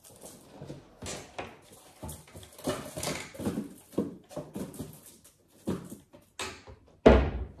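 Kitchen handling noises: a run of small knocks, clinks and rustles as things are moved about on the worktop, then a louder, heavier thump near the end.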